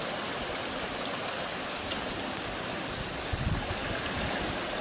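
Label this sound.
insect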